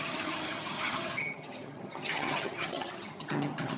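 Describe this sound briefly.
Kitchen tap running onto finely shredded daikon radish in a plastic colander set in a steel bowl.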